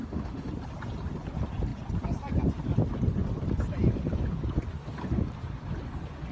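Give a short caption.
Wind buffeting the microphone: a low, gusty rumble that rises and falls unevenly.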